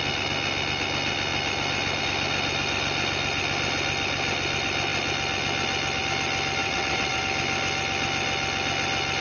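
Mercury two-stroke outboard engine idling steadily on the stand while its idle ignition timing is checked, with a steady high whine over the running note.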